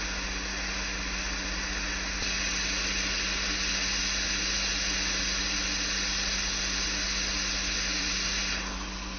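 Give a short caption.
Quick 861DW hot air rework station blowing a steady hiss of hot air onto a circuit board to desolder a dead surface-mount regulator chip.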